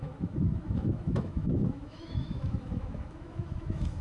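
A car on the move, with a low, uneven rumble of road and wind noise and a single click about one and a half seconds in.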